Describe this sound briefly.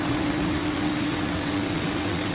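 Plastic sheet extrusion line and its auxiliary machinery running: a steady mechanical drone with a constant low hum and a thin high whine.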